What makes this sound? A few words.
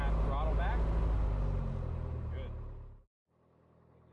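aircraft engine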